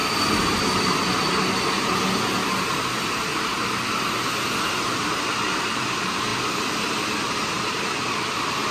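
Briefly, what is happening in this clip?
Santiago Metro Line 1 rubber-tyred train running through a station, a steady rumble with a running whine.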